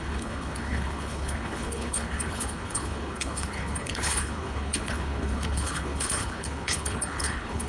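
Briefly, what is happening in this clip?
A hand mixing spiny gourd slices into a gram-flour coating in a steel bowl: scattered light clicks and clinks against the steel, over a steady low hum.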